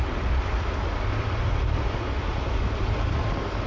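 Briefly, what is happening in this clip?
Wind buffeting the microphone in uneven low gusts over a steady outdoor hiss.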